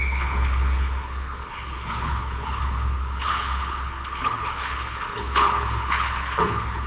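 Ice hockey play at the net: sharp clacks of sticks and puck on the ice and boards, about six of them in the second half, over a steady low rumble and hum of the rink.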